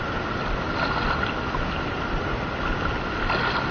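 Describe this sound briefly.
Low sea ambience.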